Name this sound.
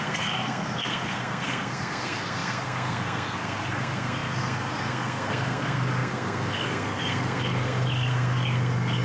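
bird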